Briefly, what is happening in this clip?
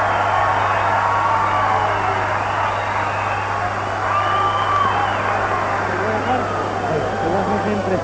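Boxing arena crowd: a steady murmur of many voices, with a few single voices faintly heard above it, over a steady low hum.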